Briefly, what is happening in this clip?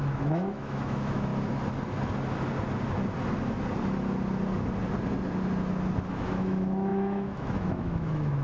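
Infiniti G35 coupe's 3.5-litre VQ35 V6 pulling through the gears, heard from inside the cabin.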